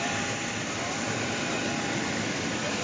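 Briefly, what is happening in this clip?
Aircraft auxiliary power unit running on the ramp.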